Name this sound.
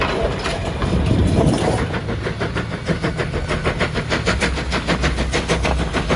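steam train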